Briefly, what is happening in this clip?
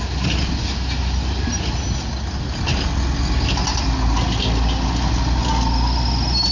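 Dump truck's diesel engine running steadily while its hydraulic hoist tips the loaded bed, with rock and earth knocking and clattering out onto the pile.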